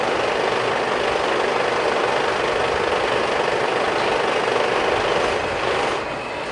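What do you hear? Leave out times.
Truck-mounted hydraulic loader crane at work lifting a load.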